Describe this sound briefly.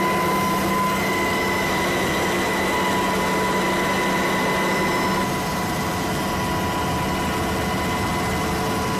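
Military helicopter in flight, heard from inside the cabin with the side door open: steady, loud turbine and rotor noise with a steady high whine over it.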